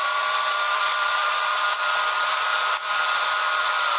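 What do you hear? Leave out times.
A small motor running steadily: an even whine over a loud hiss, with a few brief dips.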